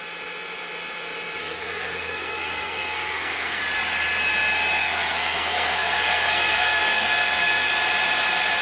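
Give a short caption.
CNC router machinery running.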